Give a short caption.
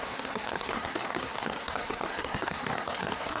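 Steady rain falling, a dense patter of drops hitting a surface.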